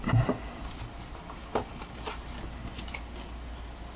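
Trading cards and plastic binder pages being handled: a knock near the start, then a few light clicks, over a steady low hum.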